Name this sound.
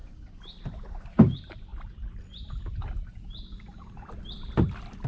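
kayak paddle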